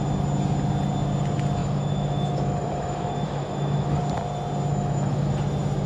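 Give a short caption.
A steady low hum, as of a motor or appliance running.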